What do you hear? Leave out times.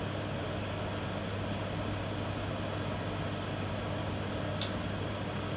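Steady hum and rush of commercial kitchen ventilation, with a few light clinks of porcelain plates and utensils.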